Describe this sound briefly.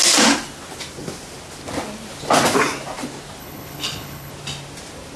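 Wooden knocks and clatter as the wooden release board holding back the row of wooden pendulum balls is handled and pulled away to set the pendulums swinging.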